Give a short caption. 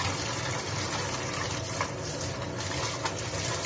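Kitchen tap running steadily into a stainless steel sink as dishes are rinsed under the stream, with a few faint clicks.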